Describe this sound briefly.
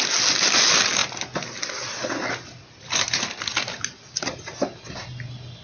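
Plastic packaging crinkling and tearing as it is handled and pulled open.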